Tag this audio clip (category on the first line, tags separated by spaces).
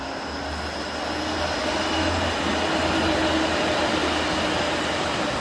Soundscapes > Urban
tram vehicle